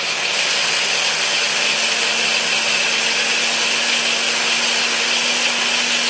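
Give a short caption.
Small electric mini chopper with a motor head on a glass jar, running steadily as it purees basil and oil into pesto.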